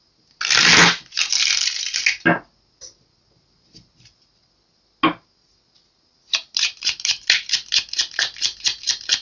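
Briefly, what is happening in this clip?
A deck of tarot cards being shuffled by hand.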